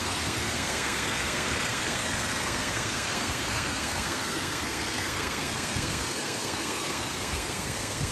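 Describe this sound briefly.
Steady rush of water cascading down a mountain creek, an even hiss.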